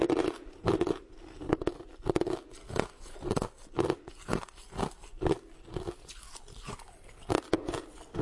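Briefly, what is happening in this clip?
Ice cubes being bitten and chewed close to a lapel microphone.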